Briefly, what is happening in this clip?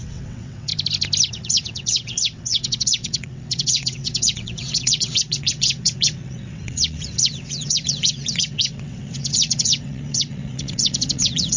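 Bar-winged prinia singing.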